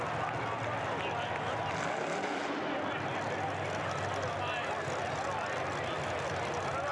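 Demolition derby cars' engines running steadily in an arena, under a continuous wash of indistinct voices.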